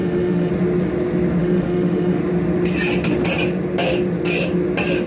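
A steady low kitchen hum, joined from about two and a half seconds in by about six short, sharp noises, one every half second or so, around a steaming cooking pot and its lid.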